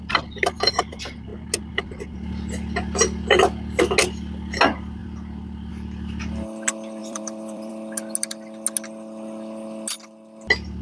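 Steel spanner clinking and clicking against the metal fittings of a truck's clutch booster, a run of sharp metallic clicks, over a steady low hum. About six and a half seconds in, the hum gives way to a higher steady tone for a few seconds, then returns.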